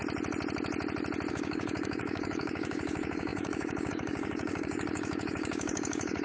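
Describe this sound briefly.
Kirloskar 5 hp single-cylinder diesel pumpset engine running with its coupled water pump.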